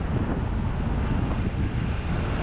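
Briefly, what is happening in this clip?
Wind buffeting the microphone of a moving bike, over a steady low rumble of road and traffic noise.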